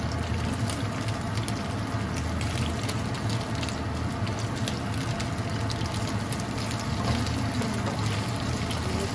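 Grape tomatoes sizzling in olive oil in a frying pan, with frequent small crackles, as a spatula stirs them. A steady low hum runs underneath.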